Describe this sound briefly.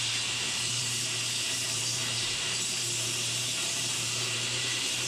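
Belt grinder running with a bent steel strip held against the belt, a steady grinding hiss over the motor's low hum, as dents are ground out of the strip.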